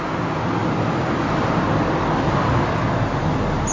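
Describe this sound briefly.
A road vehicle passing.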